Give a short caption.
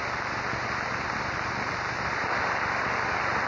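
Large audience applauding.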